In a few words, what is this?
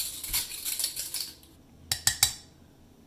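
measuring spoon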